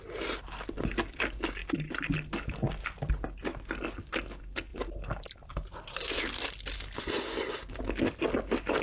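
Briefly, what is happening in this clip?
Close-miked crunching and chewing of crispy fried chicken: bites through the battered crust of a fried drumstick and crackly chewing, running almost without a break with a few short pauses.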